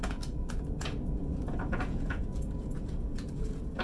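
Tarot cards being shuffled and handled, a run of quick, irregular card flicks and snaps, ending as a card is drawn and laid on the table.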